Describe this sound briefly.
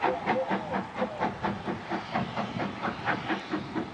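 Steam locomotive pulling a train away.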